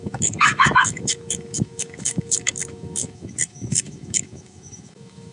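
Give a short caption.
Screwdriver turning a screw into a plastic motorbike front fender.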